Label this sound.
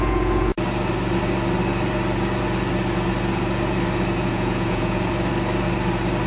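drone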